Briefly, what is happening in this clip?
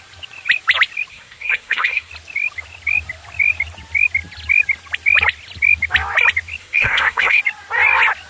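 Caged quail calling nonstop: quick runs of short, high, chirping notes overlap with harsher, lower squawking calls.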